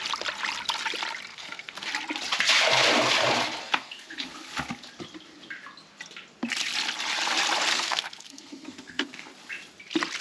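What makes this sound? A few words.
pouring water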